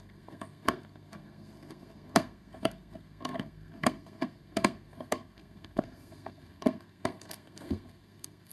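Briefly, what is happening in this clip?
Small precision screwdriver clicking and scraping in a stubborn screw in an ASUS Zenbook UX303LN's aluminium bottom case.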